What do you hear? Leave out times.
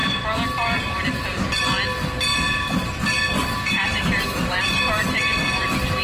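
Steam locomotive and its passenger coaches rolling slowly into the station, growing louder as they near.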